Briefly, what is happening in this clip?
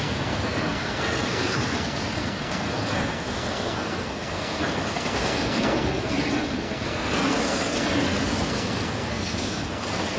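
Norfolk Southern freight locomotive's multi-chime horn sounding a long blast, a shorter one and another long one for a grade crossing.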